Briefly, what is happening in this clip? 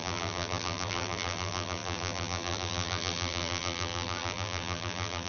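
Automatic wet tissue making and packing machine running steadily, a loud, even mechanical clatter with a fast repeating beat.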